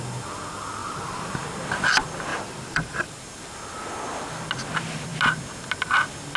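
K'NEX model V6 engine with a Roots-type supercharger working: its plastic gears and parts click and clatter irregularly over a low steady hum. A couple of sharp clicks come in the middle, then the clicking turns rapid and busy about four and a half seconds in.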